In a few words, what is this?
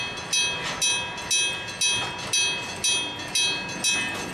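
level crossing bell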